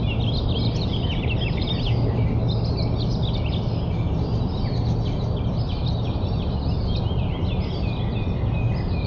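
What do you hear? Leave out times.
Outdoor ambience: a dense, continuous chorus of many short high chirps over a steady low rumble.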